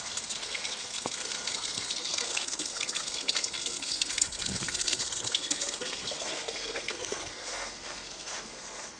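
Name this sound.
fountain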